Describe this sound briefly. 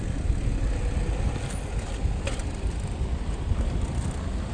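Bicycle rolling over paving, heard from a bike-mounted camera as a steady low rumble of road vibration and wind on the microphone.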